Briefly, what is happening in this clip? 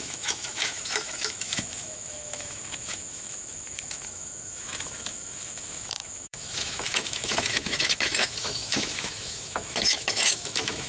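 Steady high-pitched insect drone in the forest, overlaid by many irregular sharp clicks and taps from hands-on work or movement close by.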